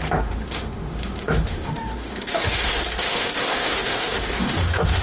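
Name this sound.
bread cutting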